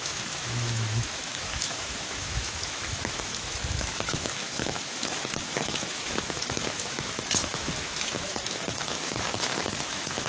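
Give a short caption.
Rain falling steadily.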